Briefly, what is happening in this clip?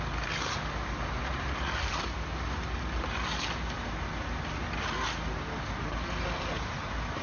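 Roadworks: a steady low engine hum.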